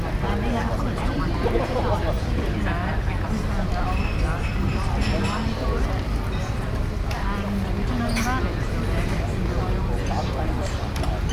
The Leas, Folkestone, Regno Unito - GG FolkestoneLeasTerrace 190524-h13-35
May 24th 2019, h 13:35. Standing on Folkestone Leas Terrace, short walking around, then walking east. Binaural recording Soundman OKMII